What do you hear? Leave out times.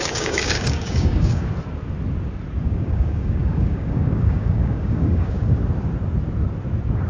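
Repeated steady beeps of a vehicle's reversing alarm, sounding in short runs, over a low engine rumble.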